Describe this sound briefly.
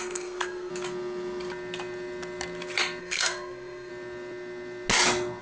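Dart Zone Storm Squad spring-powered pistol blaster: a few sharp plastic clicks and clacks of handling and priming.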